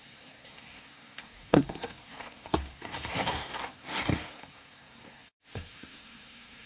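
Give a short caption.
Scattered footsteps and handling noises.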